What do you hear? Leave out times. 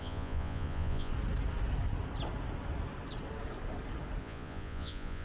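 Outdoor city ambience: a steady low rumble, with short high bird chirps at irregular intervals throughout.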